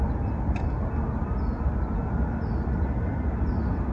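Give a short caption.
Trackside ambience before a train arrives: a steady low rumble with a small bird chirping over and over.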